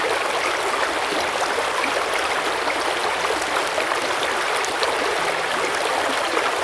中路坑溪, 桃米里 Puli Township - Sound streams
Sound streams
Zoom H2n MS+XY